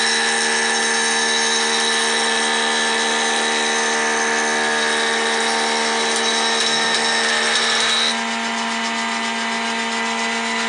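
Jointer running with a steady motor hum while its spinning cutter head planes the edge of a board, a loud rasping hiss, until about eight and a half seconds in; the machine then runs free, and right at the end its pitch begins to fall as it spins down.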